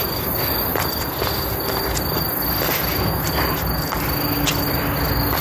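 Running shoes tapping and scuffing on brick paving as the feet land during a plank-position floor exercise: about seven sharp taps, the loudest right at the start. Under them runs a steady high chirring of night insects.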